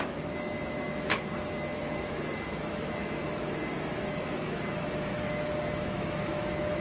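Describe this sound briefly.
Taiwan Railway E300-series electric locomotive E301 standing at the head of its train with a steady electrical hum.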